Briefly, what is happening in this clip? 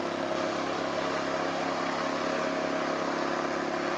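Passenger airboat's engine and caged air propeller running steadily at speed on its first trial run.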